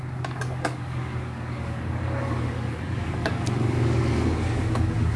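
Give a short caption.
A low, steady mechanical hum grows gradually louder throughout. Over it come a few sharp, light metallic clicks as a screwdriver works the centre screw of a motorcycle's chrome air cleaner cover.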